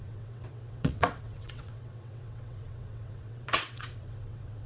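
Hand staple gun loaded with T50 staples firing into a wooden stretcher bar through canvas, twice: a sharp crack about a second in and another near the end, each followed closely by a lighter click.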